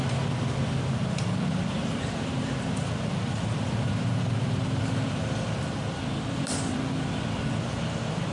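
Steady low mechanical hum, with two sharp clicks about two and a half seconds apart in the second half.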